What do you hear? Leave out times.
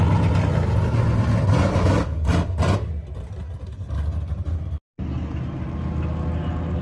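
Loud vehicle engines in several cut-together clips, the later ones accelerating hard down a dirt drag strip, with the engine pitch climbing as each pulls away.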